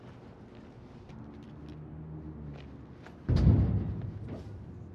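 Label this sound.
dumpster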